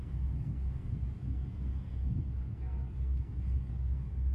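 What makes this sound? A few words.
boat engine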